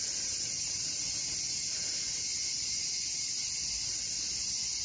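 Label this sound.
cicada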